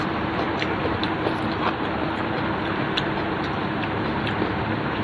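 Soft, scattered clicks of eating by hand off a banana leaf: fingers working rice and chewing, over a steady background hiss.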